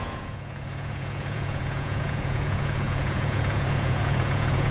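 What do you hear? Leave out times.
The 790 hp Fendt Ideal 10T combine running steadily under harvesting load.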